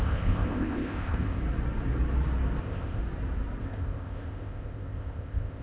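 City street ambience dominated by a steady low engine rumble, with a few faint clicks over it.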